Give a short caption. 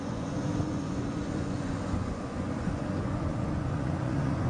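2004 Link-Belt 330 LX long-reach excavator's diesel engine running steadily under working load.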